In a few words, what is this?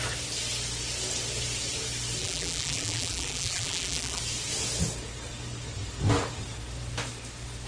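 faucet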